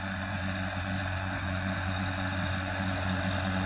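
Sonalika DI-50 RX tractor's diesel engine running steadily under load as it pulls a tillage implement through the soil.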